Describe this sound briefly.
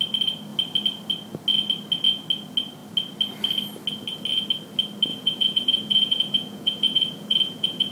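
Ludlum Geiger counter with a pancake probe clicking through its speaker.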